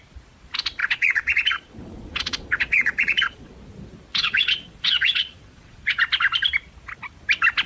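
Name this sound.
bulbul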